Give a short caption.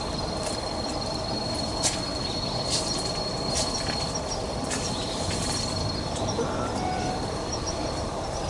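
Outdoor ambience with an insect trilling on one steady high note, breaking off and resuming several times.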